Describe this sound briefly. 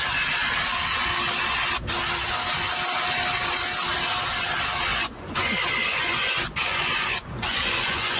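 Cordless Ryobi 18 V tool spinning a wire brush wheel against the metal oil pan mounting surface of the engine block, scouring off old RTV sealant. It runs with a steady whir and stops for a moment several times as the trigger is let off.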